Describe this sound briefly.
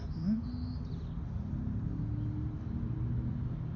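Outdoor background: a steady low rumble.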